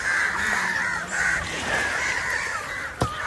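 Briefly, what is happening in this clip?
A large flock of crows cawing continuously over one another, with sharp knocks scattered irregularly through it from a big knife chopping into stingray carcasses.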